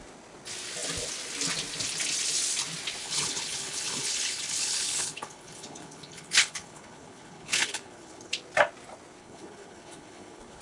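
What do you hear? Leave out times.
Kitchen prep sounds.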